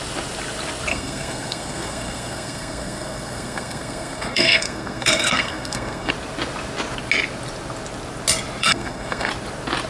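Metal forks and knives clicking and scraping on ceramic plates as steak is cut and eaten: a run of sharp clinks starting about four seconds in, the loudest two near the middle and near the end. Before that only a faint fizzing hiss from soda just poured into a glass.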